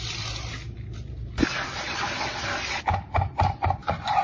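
Kitchen tap running onto hands rinsing basil leaves in a sink. About three seconds in, a knife starts chopping basil on a wooden cutting board in quick strokes, about six a second.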